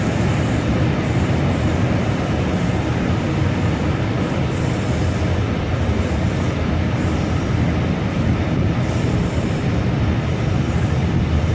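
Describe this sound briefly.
Charter train's coaches running along the line, heard from just outside an open window.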